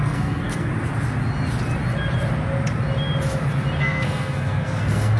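Rear-mounted diesel engine of a 1966 Flxible bus idling with a steady low hum, louder near the end as the open engine compartment is reached.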